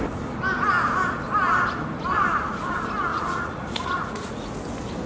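A crow cawing: a run of four harsh caws about three-quarters of a second apart, then a fainter fifth.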